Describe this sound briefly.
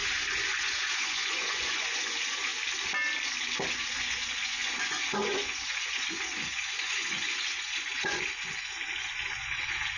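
Chicken pieces and tofu deep-frying in hot oil in a wok: a steady sizzling hiss, with a few sharp clicks now and then.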